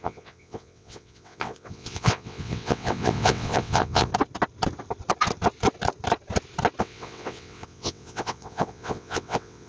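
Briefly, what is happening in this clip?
Kitchen knife chopping vegetables on a wooden cutting board: quick runs of sharp knocks as the blade strikes the board.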